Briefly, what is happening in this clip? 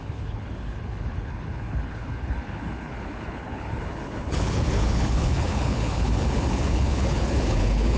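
City road traffic.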